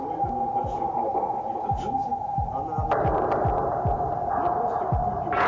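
A steady hum under low thuds that drop in pitch, about two to three a second, like a heartbeat. A hissing layer joins a little past halfway, and a brief swell of noise comes near the end.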